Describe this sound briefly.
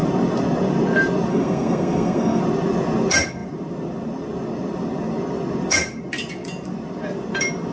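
Steel tools clinking on a steel anvil while a hot steel disc is handled for forging.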